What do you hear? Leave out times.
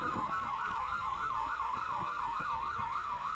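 Gantry crane's warning siren sounding continuously.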